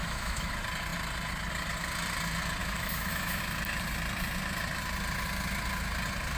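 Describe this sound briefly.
Rice combine harvester engines running steadily at idle or low speed, an even mechanical drone that does not change.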